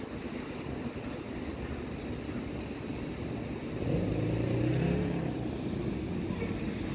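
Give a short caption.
City street traffic: cars passing through an intersection.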